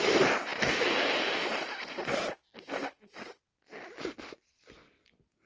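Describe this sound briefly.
A person with a head cold sneezing and blowing their nose hard and wetly, with several long noisy blows and short sharp bursts between them, separated by quiet pauses.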